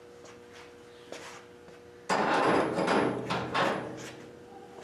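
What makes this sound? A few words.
wheel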